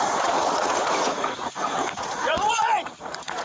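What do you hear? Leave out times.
Police gunfire.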